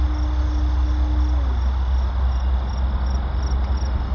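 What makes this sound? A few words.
RC plane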